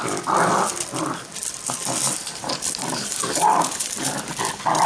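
Several dogs making play-fighting noises as they wrestle, with louder cries about three and a half seconds in and again near the end.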